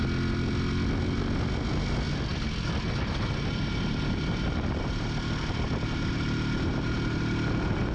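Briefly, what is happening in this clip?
Izh Planeta 4's single-cylinder two-stroke engine running, its pitch rising and falling with the throttle.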